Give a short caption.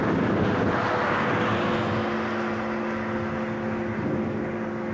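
Airliner jet engines.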